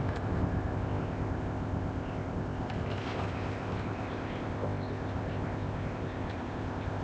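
Sea-port ambience: a steady low rumble of boat engines over the wash of harbour water.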